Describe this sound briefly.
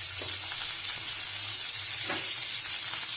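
Chopped onions frying in hot oil with a steady sizzle, while a spatula scrapes and taps against the non-stick pan at irregular intervals as they are stirred.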